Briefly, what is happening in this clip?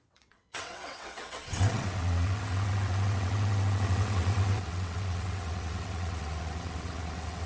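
Dodge Charger R/T's 5.7-litre Hemi V8 started on fresh oil just after an oil change.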